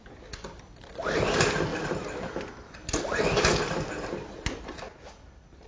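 Two pulls of a Briggs & Stratton OHV lawn mower engine's recoil starter rope, each about a second long, the engine turning over without starting. The spark plug wire is clipped to an inline spark tester, so the engine cannot fire.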